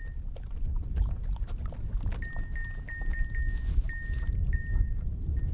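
Bell on a German shorthaired pointer's collar ringing in short, irregular dings as the dog drinks from a squeeze bottle, a quick run of rings in the middle, over a steady rumble of wind on the microphone.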